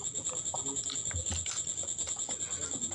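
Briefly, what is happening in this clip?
Fingers mixing rice with dal and omelette on a plastic plate: soft, irregular squishes and small clicks, over a steady high-pitched whine in the background.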